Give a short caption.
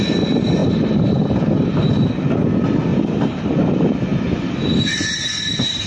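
A slow-moving train passing close by.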